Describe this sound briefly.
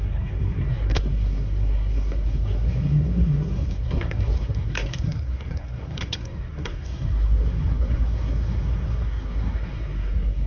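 Vehicle crawling over a rough dirt road, heard from inside the cab: a steady low engine and road rumble, with scattered sharp clicks and rattles as the body jolts over ruts.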